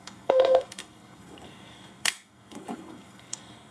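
Front-panel key beep of a TYT TH-9800 mobile ham radio as a button is pressed: one short steady beep about half a second in. A sharp click follows a little after two seconds.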